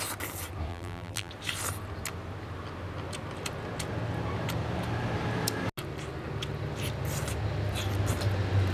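Close-up eating sounds of someone gnawing a braised pig's trotter by hand: wet sucking, biting and lip-smacking clicks as skin and meat are pulled off the bone. A steady low hum runs underneath and grows slightly louder.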